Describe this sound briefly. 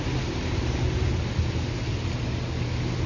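Pontoon boat's outboard motor running steadily: a constant low hum over a hiss of wind and water.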